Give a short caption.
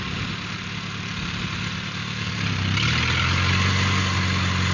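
Engine of a Yanmar tracked rice harvester running as it wades through floodwater.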